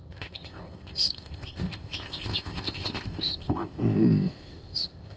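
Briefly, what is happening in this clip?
Newly hatched chicks peeping, many short high cheeps.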